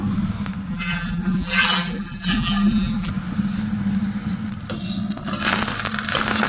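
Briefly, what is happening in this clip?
Batter-coated whole pumpkin flowers sizzling as they fry in shallow oil in a pan.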